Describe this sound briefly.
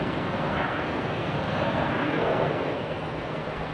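Jet airliner passing close by.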